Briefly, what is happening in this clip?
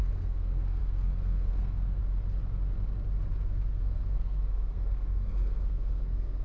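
Open-top double-decker bus under way, heard from the top deck: a steady low rumble of engine and road noise, with wind buffeting the microphone.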